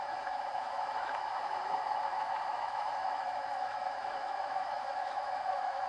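Water splashing and dripping as a fish is worked free of a gill net at the water's surface, over a steady unbroken hum.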